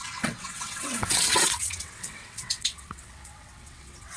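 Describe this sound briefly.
Water dripping and splashing as boiled instant noodles are drained: water runs off a metal pot and the noodles are tipped into a plastic colander.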